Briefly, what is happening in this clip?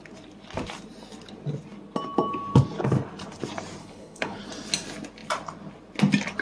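Scattered light clicks and taps of chopsticks and plastic tableware at a meal.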